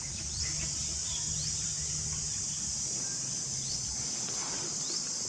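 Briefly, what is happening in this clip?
Steady high-pitched insect chorus.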